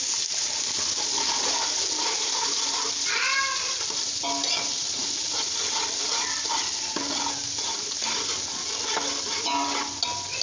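Sliced onions frying in a large pot of hot ghee, a loud steady sizzle, while a metal slotted spoon stirs them and clinks against the pot.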